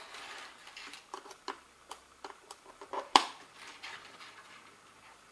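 Hands handling a scope probe and the plastic case of a homemade oscilloscope while connecting the probe: a run of small clicks and rustles, with one sharp click about three and a half seconds in.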